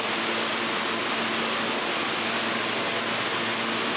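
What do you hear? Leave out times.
R160 subway car standing at the platform, giving a steady rushing hiss with a low, even hum underneath.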